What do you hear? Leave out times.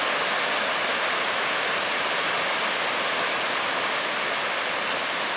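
Ocean surf breaking and washing onto a sandy beach: a steady rush of waves that swells slightly now and then.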